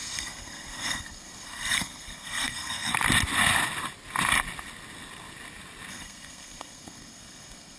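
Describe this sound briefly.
Handling noise from a fly angler working the rod and line: a run of scrapes and knocks.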